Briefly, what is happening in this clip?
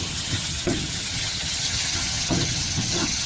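Cauliflower rice sizzling in oil in a hot nonstick frying pan while a wooden spatula stirs it, with a few short scrapes of the spatula against the pan.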